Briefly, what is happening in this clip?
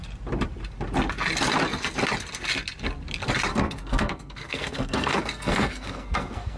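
Keys jangling on a keyring and a key scraping and clicking in the lock of a wooden front door as it is unlocked.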